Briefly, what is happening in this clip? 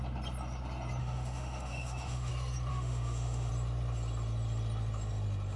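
Komatsu D20P bulldozer's diesel engine running.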